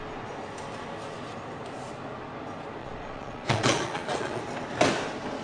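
Metal baking tray of sweet potato wedges slid along the metal rails of a Siemens oven, scraping and clattering about three and a half seconds in and again about four and a half seconds in, with a last knock near the end as it goes home. Before that there is a steady rushing noise.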